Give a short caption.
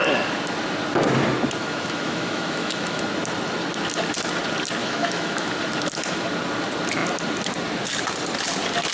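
Small irregular plastic clicks and scrapes as a folding knife works at the plastic cap of a Great Stuff spray-foam can.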